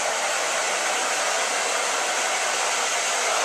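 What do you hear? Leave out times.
Handheld hair dryer blowing steadily, a constant rushing whoosh of air and fan, drying a wet dog's coat.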